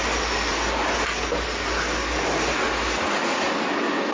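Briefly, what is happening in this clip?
Cordless stick vacuum cleaner running steadily with a high motor whine.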